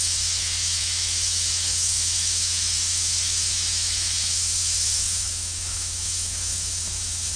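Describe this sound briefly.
Harder & Steenbeck Evolution AL plus airbrush with a 0.2 mm needle, spraying acrylic paint straight from the bottle: a steady hiss of air and atomised paint.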